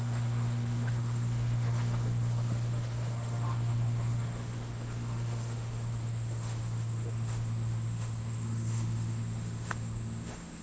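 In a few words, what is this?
machine hum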